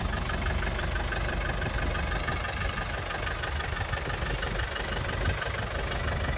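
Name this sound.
tractor engine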